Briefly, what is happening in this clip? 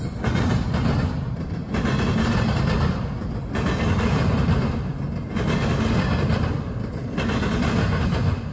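Double-stack intermodal freight cars rolling past at speed: steel wheels rumbling and clattering on the rails in a steady, rhythmic clickety-clack.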